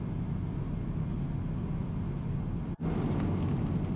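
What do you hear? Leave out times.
Steady jet airliner cabin noise in flight.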